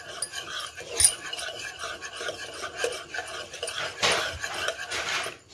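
Utensil stirring mango purée and oil round a plastic bowl, scraping the bowl's sides and bottom in quick, uneven strokes, with a sharp click about a second in and louder scrapes near the end.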